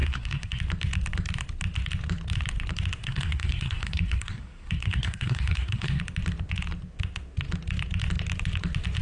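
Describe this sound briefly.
Fast typing on a QK60 60% mechanical keyboard with a translucent case: a dense, continuous patter of keystroke clacks, broken by a few short pauses.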